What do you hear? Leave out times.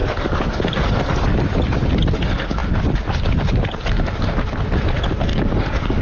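Wind buffeting the microphone of a camera carried by a runner in a race, with the patter of running footsteps on a wet road.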